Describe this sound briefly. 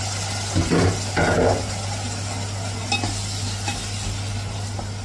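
A wooden spoon stirring in a speckled non-stick pot.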